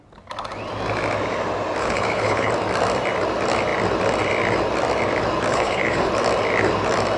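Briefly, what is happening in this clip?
Electric hand mixer beating eggs into creamed margarine and sugar in a glass bowl for cake batter.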